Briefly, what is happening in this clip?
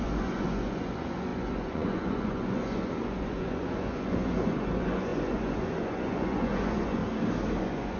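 A metro train comes out of the tunnel and runs along the station platform without stopping.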